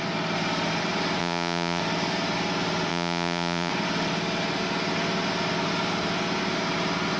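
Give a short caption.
Allis-Chalmers 8070 tractor's six-cylinder diesel engine running steadily under load while pulling a disc harrow, heard from the cab.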